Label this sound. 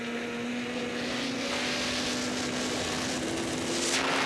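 snowmobile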